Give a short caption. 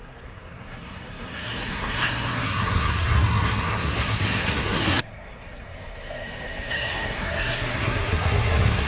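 Trains passing close by.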